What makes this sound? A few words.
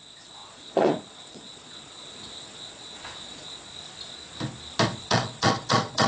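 hammer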